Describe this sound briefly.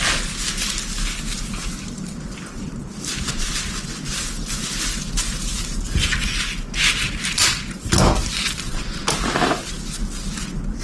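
Rustling and crinkling handling noise from craft materials being worked by hand, broken by a few sharp clicks or snaps.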